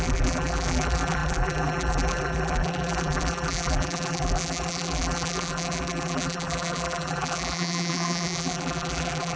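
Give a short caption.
Truck engine idling steadily.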